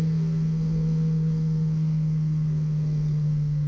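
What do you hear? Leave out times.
Honda Civic Type R EP3's 2-litre four-cylinder engine heard from inside the stripped race car's cabin.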